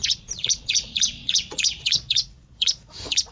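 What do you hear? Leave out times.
Bar-winged prinia (ciblek) singing vigorously.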